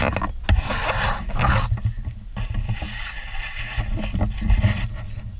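Handling noise from a GoPro in its housing on a broom stick as it is swung around: a low rumble with rubbing and scraping, and several sharp knocks near the end.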